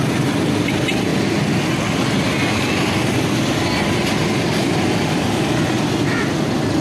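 Steady low rumble of street traffic, with no clear rhythm and only a few faint ticks.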